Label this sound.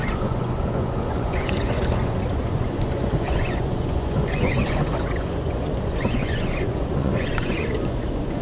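river water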